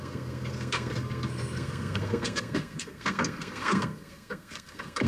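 A vehicle's engine hums steadily, then cuts out about two seconds in. A string of sharp clicks and knocks follows, with a heavier thud near the end.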